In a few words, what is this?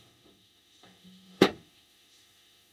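wood stove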